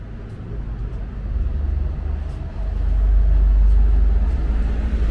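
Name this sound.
street ambience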